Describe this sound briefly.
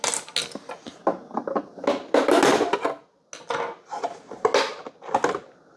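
Plastic snap-fit outer cover of a Keurig K-Mini coffee maker being pried and unsnapped with a pry tool: irregular clicks, snaps and scraping as the clips are worked loose.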